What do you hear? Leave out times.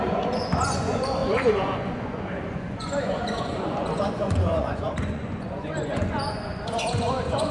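Basketball game in a large echoing gym: the ball bounces on the hardwood floor amid players' voices and shouts.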